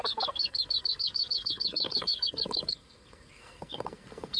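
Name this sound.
bird chicks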